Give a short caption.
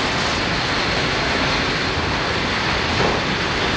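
Metra Electric commuter train running past: a steady rumble and hiss.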